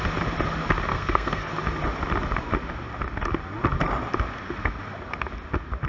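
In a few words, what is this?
snowmobile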